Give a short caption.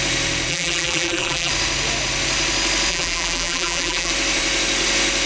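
Freshly rebuilt 2005 Subaru Legacy GT turbocharged flat-four engine idling steadily with the hood open.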